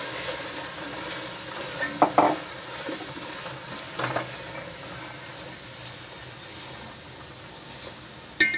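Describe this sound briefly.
Flat wooden spatula stirring peas and potatoes in a metal pot of sizzling masala: steady sizzle with a few scrapes and knocks against the pot.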